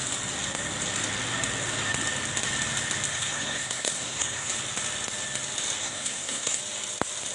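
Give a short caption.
Stick welding: a few short knocks first.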